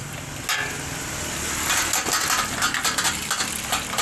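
Metallic knocking and clinking from the stainless-steel parts of a coconut-milk press being handled during cleaning: one sharp knock about a second in, then rapid irregular clinks from about two seconds in, over a steady low hum.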